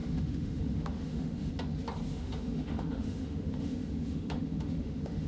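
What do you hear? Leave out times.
Stir-frying in a wok over a high-flame gas burner.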